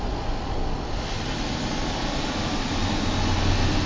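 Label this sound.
car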